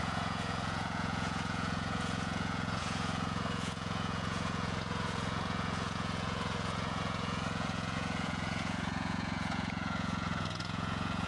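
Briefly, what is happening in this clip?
Grillo G110 walk-behind tractor's single-cylinder engine running steadily under way as it pushes a buck rake through cut hay, with a few brief dips in level.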